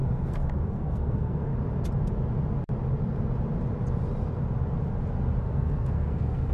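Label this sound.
car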